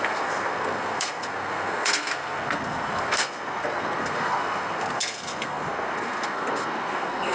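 Steady outdoor background noise with a handful of sharp, short clicks and knocks scattered through it, about five in all.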